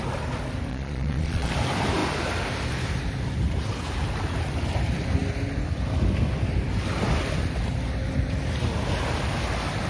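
Small waves breaking and washing up a sandy shore, the surf swelling and fading every few seconds, with wind buffeting the microphone.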